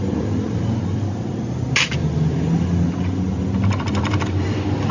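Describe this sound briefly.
Metal tools and parts clinking sharply a few times as a power tool's gear housing is taken apart by hand, over a steady low mechanical hum.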